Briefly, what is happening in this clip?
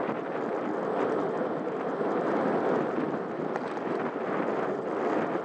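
Steady rushing of wind on the microphone and tyres on tarmac from a bicycle riding along a road.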